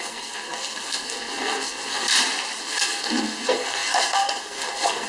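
African bush elephants drinking at a waterhole: a string of short splashes and sharp knocks of water from their trunks over a steady background hiss, loudest about four seconds in.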